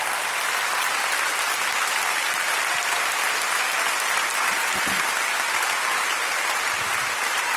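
Large audience clapping steadily, a dense, even wash of applause.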